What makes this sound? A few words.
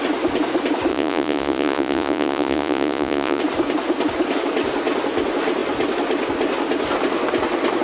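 printing press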